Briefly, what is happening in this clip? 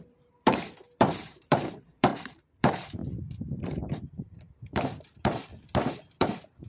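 Claw hammer striking the plastic housing and motor casing of an electric snow blower.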